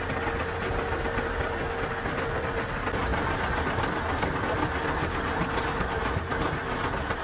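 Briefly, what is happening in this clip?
Gas torch hissing steadily as it heats a steel gear held in a lathe chuck.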